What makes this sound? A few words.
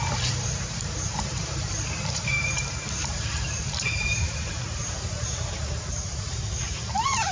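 monkey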